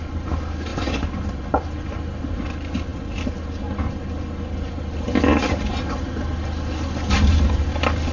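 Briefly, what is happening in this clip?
Low engine rumble of an off-road vehicle creeping over rocks, with scattered knocks and crunches from the tyres on rock.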